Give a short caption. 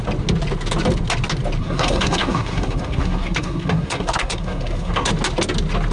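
Raindrops hitting the roof and windshield of a car in irregular sharp ticks, over the steady low hum of the idling vehicle.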